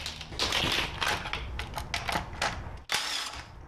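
Short bursts from a cordless driver working on a bracket of a stripped wiring harness, amid clatter of wires and small metal parts being handled.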